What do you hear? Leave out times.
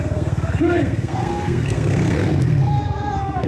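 Dirt bike engines running and being revved in repeated rising and falling bursts, with a bike moving off under throttle.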